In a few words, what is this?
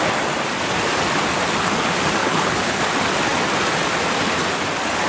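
stream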